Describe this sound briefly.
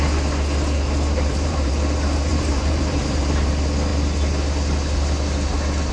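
Steady low drone of a bus's engine and road noise heard from inside the cabin near the driver as the bus drives along the highway.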